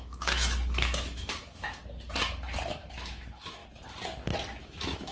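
A Vizsla chewing and crunching a piece of dried chicken breast jerky, in irregular crunches.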